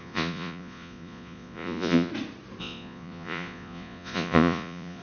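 Kitchen cupboard doors and things being handled at the counter: a series of separate knocks and clatters, about six in all, with a short high ring about halfway through.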